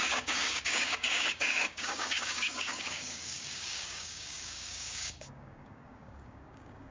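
Hand spray bottle spraying wax and grease remover onto a wheel rim: a rapid run of short sprays, then a steadier hiss that stops about five seconds in.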